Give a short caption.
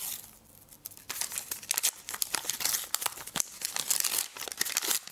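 Handmade paper surprise packet being opened by hand: dense crinkling and tearing of paper.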